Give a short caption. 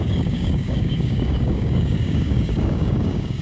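Yamaha TT-R90 kids' dirt bikes with small four-stroke single-cylinder engines running laps.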